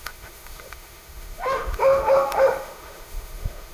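A dog gives a quick run of about four short, high-pitched vocal sounds, about one and a half to three seconds in.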